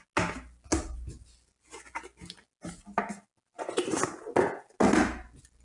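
Trading cards in rigid plastic top-loaders and a cardboard card box being handled: a run of short rustles and clacks, the loudest about four and a half seconds in.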